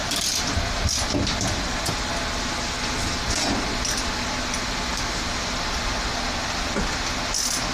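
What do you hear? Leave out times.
Intermittent light metallic clicks and clinks of hand tools and hardware being worked on a garage door's spring fittings.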